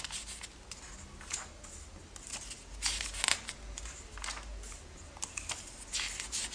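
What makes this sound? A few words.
page turning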